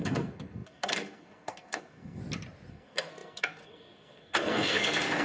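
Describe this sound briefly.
Massey Ferguson 241 DI's 2500 cc three-cylinder Simpson Dualtec diesel started on its electric starter: a few clicks and short bursts.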